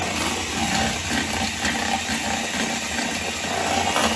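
Electric hand mixer running steadily at speed, its beaters whisking softened butter and powdered sugar together in a stainless steel bowl.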